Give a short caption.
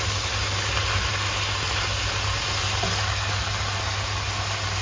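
Strips of chicken breast sizzling steadily in hot oil in a pan while being stirred with a wooden spatula, with a few faint knocks of the spatula against the pan.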